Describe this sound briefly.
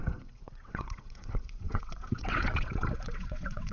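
Water rushing and gurgling past an underwater camera as a diver swims and kicks over a reef.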